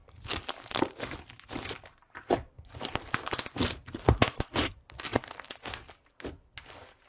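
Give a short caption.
Hands kneading, pressing and stretching glittery slime made from clear slime with makeup and glitter mixed in: waves of sticky crackling and popping clicks as the slime is squeezed and pulled apart.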